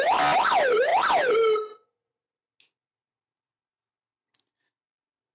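Elena Smerch police siren amplifier sounding through its two horn speakers: a fast wail sweeping up and down three times, then cut off about one and a half seconds in. It is very loud in the small room.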